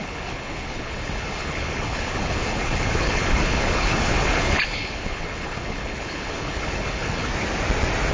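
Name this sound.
woodpecker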